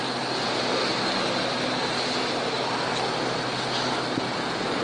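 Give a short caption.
A steady low mechanical hum over an even hiss of outdoor background noise.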